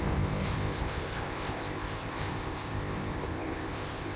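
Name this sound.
vehicle engine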